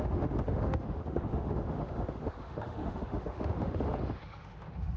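Wind buffeting the microphone through the open window of a moving pickup truck, over the low rumble of the truck driving. The wind noise eases briefly a little after four seconds in.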